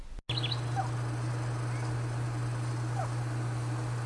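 Steady low engine hum of an idling car, with a few faint bird chirps outside. It cuts in abruptly about half a second in.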